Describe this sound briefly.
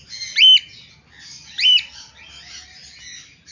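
Caged lovebirds and cockatiels calling.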